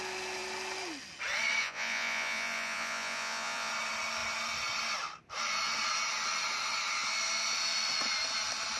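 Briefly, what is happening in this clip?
Remote-control toy excavator's small electric motors and plastic gearboxes whining as it works its arm and drives on its tracks. Two short runs come first.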